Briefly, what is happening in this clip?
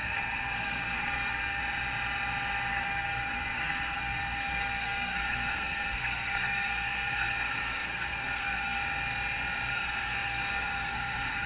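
Miniscribe 2012 MFM hard drive in an IBM 5150 spinning with a steady whine of several tones at once over a low hum, the sound of its noisy spindle bearings.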